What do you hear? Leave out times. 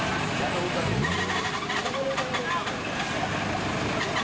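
An off-road 4x4 competition truck's engine revving again and again, each burst rising and falling in pitch, as the truck works in a steep muddy gully. About eight surges come in all.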